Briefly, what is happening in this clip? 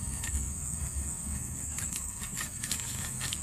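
Outdoor ambience: a steady high-pitched insect drone over a low, even rumble.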